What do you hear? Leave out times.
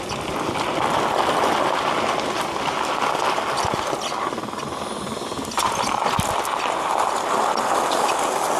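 Electric bike in motion on a rough path: a steady rushing noise of tyres and wind.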